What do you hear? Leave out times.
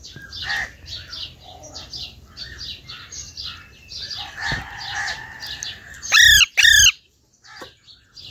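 Parakeets squawking.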